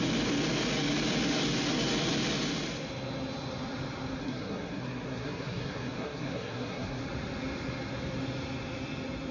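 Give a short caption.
Boeing 777-300ER's GE90 jet engines running at ground idle, a steady hum with a whine.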